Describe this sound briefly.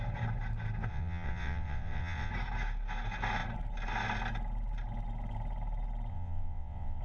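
Polaris RZR side-by-side engine running as it drives a dirt trail, heard from inside the open cab, its pitch rising and falling with the throttle over steady rolling and rattling noise.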